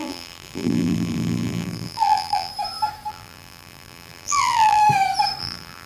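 Dogs whining and crying at a squirrel outside the window. The high whines slide down in pitch, and a low grumbling sound runs for about a second starting about half a second in.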